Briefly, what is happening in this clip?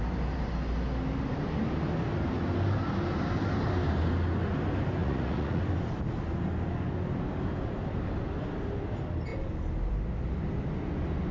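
Articulated diesel city buses at a kerbside stop.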